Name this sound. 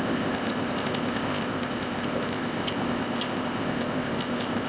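room tone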